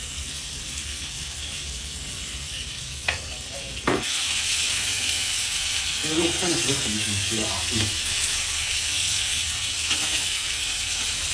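Pieces of fish fillet frying in hot oil in a steel wok. It is fairly quiet at first, then about four seconds in, just after two sharp knocks, it breaks into a loud, steady sizzle as the fish goes in. The sizzling goes on while a metal spatula turns the fish.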